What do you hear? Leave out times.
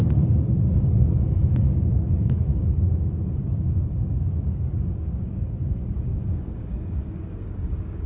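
Low rumble inside the cabin of a Boeing 787-10 on the ground after touchdown.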